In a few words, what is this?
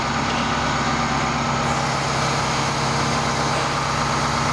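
heavy machinery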